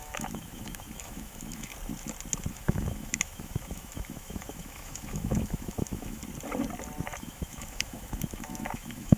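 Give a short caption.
Underwater sound picked up by a submerged camera: an irregular crackle of sharp clicks over low thuds and surges of moving water.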